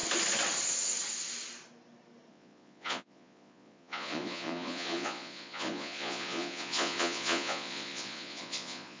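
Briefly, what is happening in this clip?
1928 Rolls-Royce Phantom I's straight-six engine being test-started for the first time in fifteen years.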